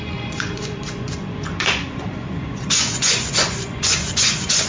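Rubber bulb air blower squeezed again and again, a quick series of about eight hissing puffs three or four a second, blowing dust off a Leica 50mm Summicron lens; a sharp click comes a second or so before.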